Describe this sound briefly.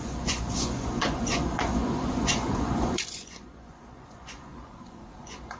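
Scattered small metal clicks and clinks as a screwdriver and small carburetor parts of a butane-powered brush cutter are handled over a metal dish while the carburetor is taken apart for cleaning.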